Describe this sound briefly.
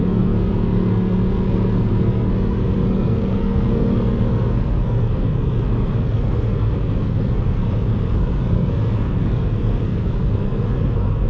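Ford Fiesta ST's 1.5-litre turbocharged three-cylinder engine and tyres at steady autobahn cruising speed, heard from inside the cabin as a continuous low drone.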